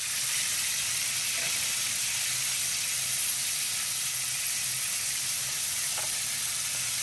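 Chicken wings frying in hot oil in a pan, a steady sizzle with a faint low hum underneath.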